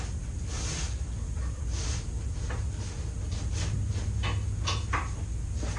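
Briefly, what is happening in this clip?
Alaskan Malamute rummaging through a purse on the floor: a string of short rustles, clicks and knocks as items inside are pushed about, over a steady low hum.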